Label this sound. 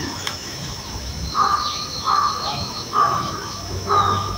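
crow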